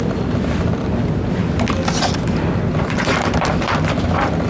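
Pages of a picture book being turned by hand: a few soft paper rustles and small crinkles in the second half of an otherwise quiet stretch.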